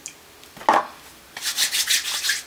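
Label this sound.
hand rubbing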